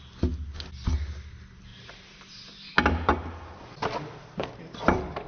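Steel pivot pin being worked out of a plough's headstock joint: a series of about seven sharp metal knocks and clunks.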